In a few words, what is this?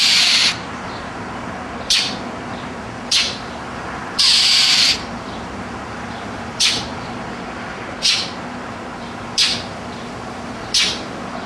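mockingbird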